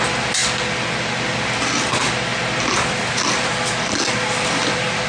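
Scattered light knocks and clicks, about half a dozen, as a board and kitchen things are handled and set down, over a steady low hum.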